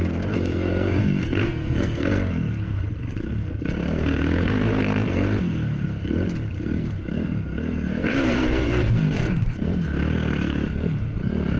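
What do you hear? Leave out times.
Dirt bike engine revving up and down as the throttle is worked over rough ground, with rocks and stones clattering and scraping under the wheels and short knocks against the bike.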